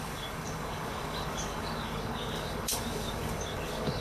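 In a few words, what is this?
snips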